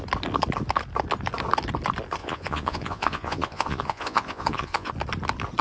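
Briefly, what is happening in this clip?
Hooves of a Tennessee Walking Horse striking asphalt pavement in a steady, even four-beat walking gait, a continuous run of clip-clop hoofbeats.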